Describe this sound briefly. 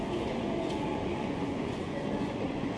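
Steady rumble of a Tama Monorail train running on its elevated guideway.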